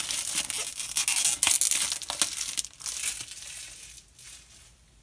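Clear plastic shrink-wrap being peeled and torn off a cardboard card box, crackling and crinkling for about three seconds before dying away.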